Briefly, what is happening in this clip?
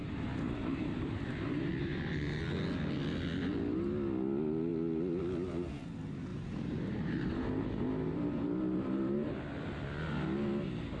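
MX2-class motocross bike engine heard from onboard, revving hard and falling back again and again as it is ridden around a dirt track.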